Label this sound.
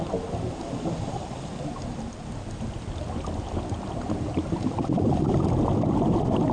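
scuba bubbles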